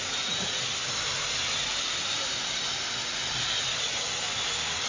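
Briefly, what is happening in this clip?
Dyson hair dryer with its wide comb attachment running steadily, a continuous hiss of blowing air as it is drawn through damp hair.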